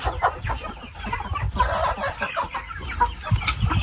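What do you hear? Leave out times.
Burmese game chickens, roosters and hens, clucking in wire cages, with many short, scattered calls.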